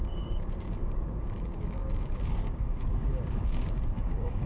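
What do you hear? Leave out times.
Steady low engine and road rumble inside a moving car.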